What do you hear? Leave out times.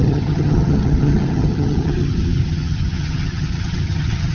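Wind rushing over a GoPro action camera's microphone at skiing speed, a loud steady low rumble, with skis scraping over the snow.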